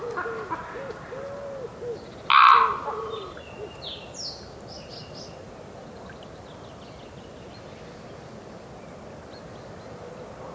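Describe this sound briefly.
Common raven calling.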